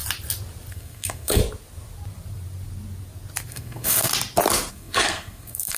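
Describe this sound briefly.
Clear glitter slime squeezed and poked by hand, giving a run of sharp sticky pops and crackling clicks, with softer squishing between the louder bursts.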